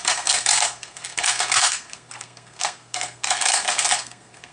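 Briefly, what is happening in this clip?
Type A 3x3 speedcube being turned fast by hand: rapid runs of plastic clicking and clacking broken by short pauses, the sound of a speedsolve.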